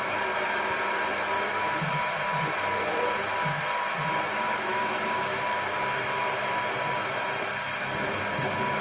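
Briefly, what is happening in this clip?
Small CNC mill running under its controller: the stepper-driven axes move in short low-pitched humming runs, over a steady rushing noise.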